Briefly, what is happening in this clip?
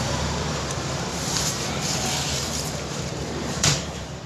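Sheets of paper being handled on a wooden desk.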